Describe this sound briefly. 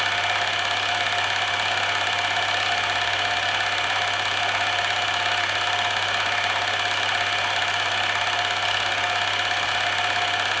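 A steady mechanical whir and hum, constant in pitch and level throughout.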